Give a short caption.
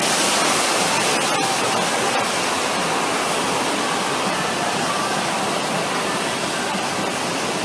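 Steady rushing din of an indoor amusement park, with a helicopter ride spinning.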